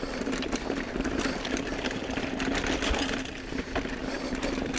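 Mountain bike rolling fast over a dirt singletrack: tyre noise on dirt with frequent knocks and rattles from the bike over roots and rocks, and a steady buzz throughout.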